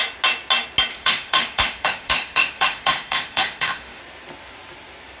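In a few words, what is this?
hammer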